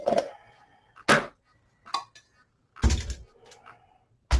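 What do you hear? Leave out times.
Knocks and thuds of containers being handled and set down on a table.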